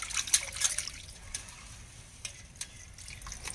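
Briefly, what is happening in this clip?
Water splashing and dripping in a steel basin as hands wash shucked clam meat.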